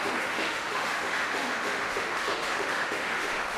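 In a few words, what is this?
audience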